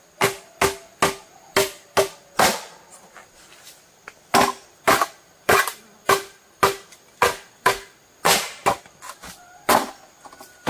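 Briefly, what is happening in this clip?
Bamboo being chopped with a blade.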